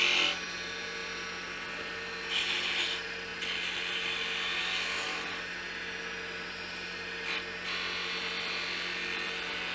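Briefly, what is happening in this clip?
Wood lathe running with a turning tool cutting the spinning wood blank: a steady motor hum under a hissing scrape of the cut.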